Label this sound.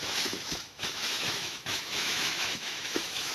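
bubble wrap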